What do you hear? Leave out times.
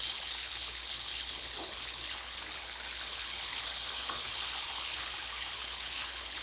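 Oil heating in a frying pan crackles faintly, with a few scattered clicks.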